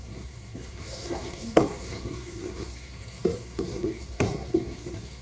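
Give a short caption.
Wooden spatula scraping and knocking against a metal wok as egg is stir-fried, each stroke leaving a short metallic ring, over a steady sizzle of the frying egg.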